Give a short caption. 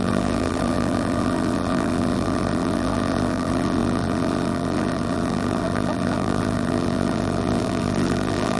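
A portable fire pump's engine running at high revs.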